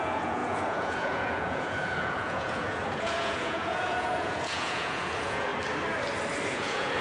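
Ice rink game sound: spectators' steady indistinct chatter and shouting, with several sharp knocks of puck and sticks against the boards in the second half.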